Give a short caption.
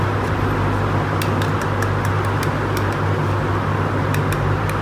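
Steady low hum and hiss of room noise. Over it come scattered faint clicks and taps as a small plastic toy hairbrush is handled.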